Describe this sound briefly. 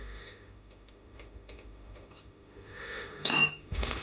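Hand tools and a metal plug clinking and knocking against a motorcycle's transmission case as the transmission fill plug and dipstick are removed.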